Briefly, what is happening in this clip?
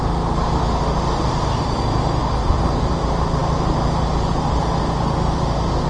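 Steady hum of distant road traffic.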